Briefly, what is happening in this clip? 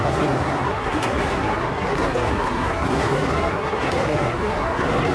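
Passenger train running at speed, heard from an open coach door: wheels rumbling and clicking over the rail joints.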